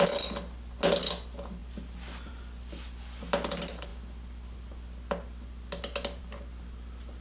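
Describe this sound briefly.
Hand ratchet wrench clicking as the chain case check plug is screwed back in.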